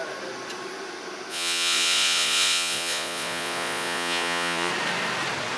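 Workshop machine noise: a steady hiss that starts abruptly about one and a half seconds in, after a quieter stretch of faint handling sounds.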